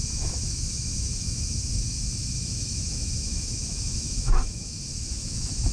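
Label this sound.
cat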